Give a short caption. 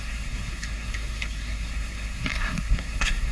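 Steady low hum of a longline fishing boat's engine and hauling gear while the line is hauled in, broken by a few sharp knocks and clatters.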